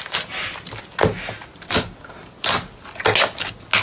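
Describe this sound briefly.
Hands stretching and poking soft slime: an irregular run of sticky crackles and pops.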